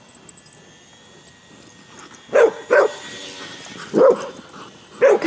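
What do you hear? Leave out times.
Dogs barking in quick runs of three or four sharp barks.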